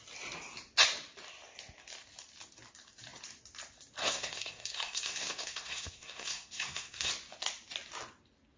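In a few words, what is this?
foil wrapper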